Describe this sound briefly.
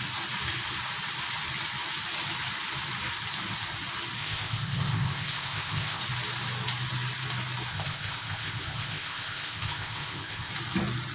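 Onion, carrot and tomato-paste sauce frying in a nonstick skillet on a gas stove, giving a steady sizzle while it is stirred with a silicone spatula.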